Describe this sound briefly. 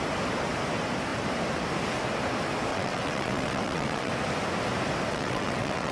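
Whitewater river rapids rushing over rocks: a steady, even roar of water.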